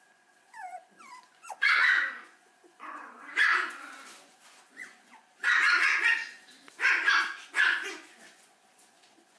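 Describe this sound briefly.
Miniature schnauzer puppy barking and yipping in repeated short bursts with quiet gaps between, and thin whining in between in the first part.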